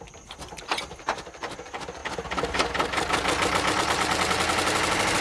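Small stationary diesel engine starting: a few slow, uneven firing knocks as it turns over, then about two and a half seconds in it catches and speeds up into a fast, steady knocking beat.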